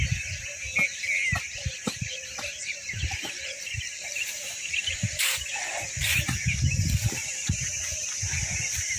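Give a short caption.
Morning bird chorus, many small birds chirping, over a steady high insect drone, with intermittent low rumbles on the microphone.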